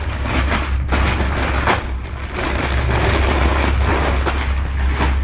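Rustling and crinkling from garments being handled and sorted, in a run of crackly noise that lasts about five seconds. A steady low hum runs underneath.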